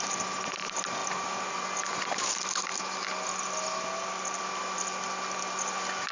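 Scattered clicks and light knocks of hand tools being worked at a boat engine while its spark plugs are changed, over a faint steady hum.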